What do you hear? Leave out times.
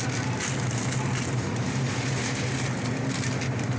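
Supermarket background noise: a steady low hum under a constant hiss, with a few faint rustles and ticks.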